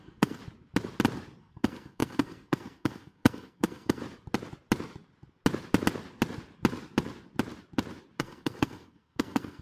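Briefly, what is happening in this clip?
Fireworks going off in rapid succession.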